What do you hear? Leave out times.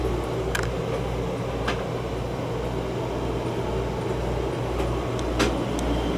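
Air-conditioning and ventilation running inside a vehicle cabin.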